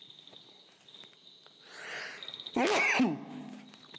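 A man sneezing once, loudly, about three quarters of the way through, after a breathy intake about half a second earlier.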